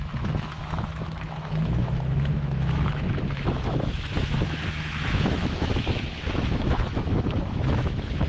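Off-road 4x4 engine running hard as it pushes through mud, with wind buffeting the microphone over it.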